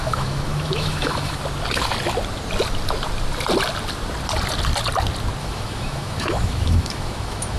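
A small redbreast sunfish splashing at the water's surface as it is reeled in on light line, several short splashes, the sharpest about two and a half seconds in, over the steady run of the creek.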